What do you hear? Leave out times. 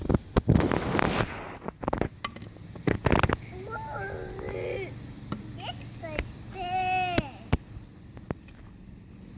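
Wind rumbling on the microphone.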